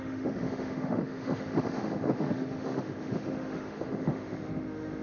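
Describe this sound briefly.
Speedboat's outboard motor running steadily at speed, with water and wind rushing past.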